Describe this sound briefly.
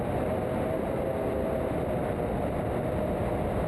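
Loud, steady wind rushing over the camera's microphone during a paraglider flight, with a faint tone that wavers slowly up and down in pitch.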